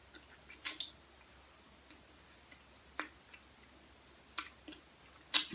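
Mouth sounds of a person eating with her fingers: scattered wet clicks and smacks of chewing and lips on fingers, with a louder click about five and a half seconds in.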